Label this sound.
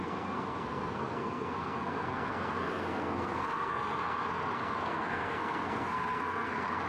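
machinery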